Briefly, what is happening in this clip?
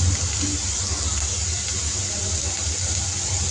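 Diced potato mixture frying in a shallow metal pan, a steady high sizzle with occasional light knocks of a utensil on the pan.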